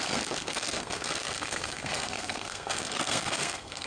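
Clear plastic bag crinkling in irregular bursts as a resin model building is pulled out of it by hand, dying down near the end.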